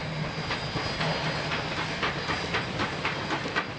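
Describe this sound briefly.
Queensland Railways C17 class steam locomotive no. 967 sounding its chime whistle: one long blast.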